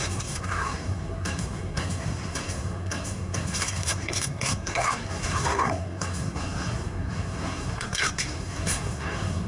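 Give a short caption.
A spoon scraping and clicking against a clay mortar and a plate as papaya salad is scooped out and served: irregular scrapes and light knocks.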